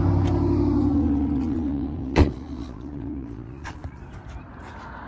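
A steady low vehicle hum, like an engine idling, then a single loud thump about two seconds in, like a car door being shut. After a smaller click the hum fades away.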